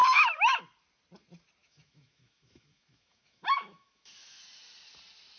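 Small dog yipping: two quick high yips right at the start and one more a few seconds later, with faint soft taps between. A faint steady hiss sets in for the last second and a half.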